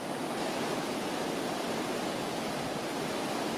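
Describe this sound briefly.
The Gollinger Waterfall (Schwarzbach) pouring over rocks: a loud, steady rush of falling water, shifting slightly in level now and then.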